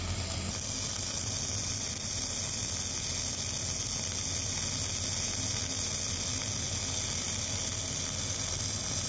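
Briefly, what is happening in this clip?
Gas-shielded flux-cored (dual shield) MIG welding arc running continuously, a steady sizzling crackle as weld is laid in the joint between a hydraulic cylinder barrel and its head flange.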